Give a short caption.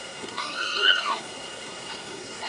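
Nursing kittens mewing.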